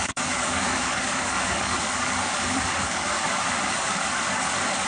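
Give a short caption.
Washing machine running, a steady mechanical hum and whir.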